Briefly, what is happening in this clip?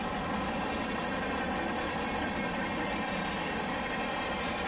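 Freight train's covered hopper cars rolling past on the rails.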